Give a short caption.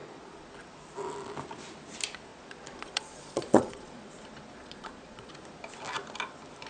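Scattered small metallic clicks and taps of hand tools working at the needle and hook of a Pfaff 1245 industrial sewing machine.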